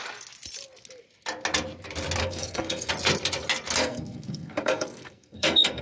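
A steel gate being unlocked by hand and opened: keys and lock rattling and scraping for a few seconds, then a sharp metal clank near the end.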